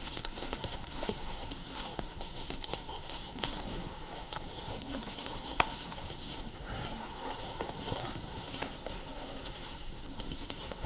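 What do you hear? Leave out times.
Hands crushing and crumbling reformed gym chalk (magnesium carbonate) in a heap of loose powder: a continuous crunchy crackling as the chunks break and the powder shifts and sifts between the fingers.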